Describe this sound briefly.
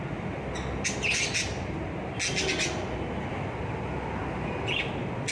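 Cockatiels chirping in short bursts.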